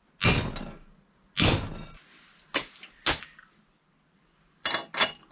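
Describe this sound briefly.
A hammer tapping the pinion seal into a Land Cruiser front differential's pinion housing: quick runs of light taps.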